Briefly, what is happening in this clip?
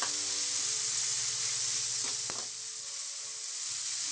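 Pork, tomato, onion and garlic sautéing in oil in a steel wok, sizzling while a metal spoon stirs and scrapes. The sizzle swells and fades as the food is turned, and the spoon clicks against the pan now and then.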